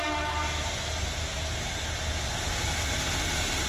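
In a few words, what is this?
train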